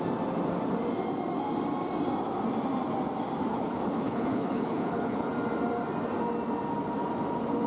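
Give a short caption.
Steady, loud rumble of a Shinkansen train at the platform, with faint shifting tones running through it.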